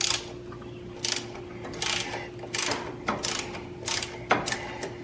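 Socket ratchet clicking in short runs, about seven in all, as it backs out a freshly loosened oil drain plug from a small engine's crankcase.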